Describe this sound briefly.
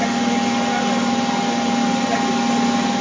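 A machine running steadily with an even whirring hum that holds one low tone and one higher one.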